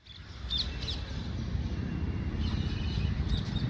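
Outdoor ambience: a steady low rumble with a few short bird chirps, two of them about a second in.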